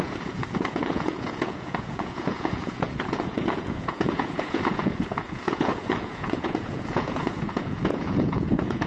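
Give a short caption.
Fireworks going off all around in a dense, continuous barrage: overlapping bangs and crackling with no pause.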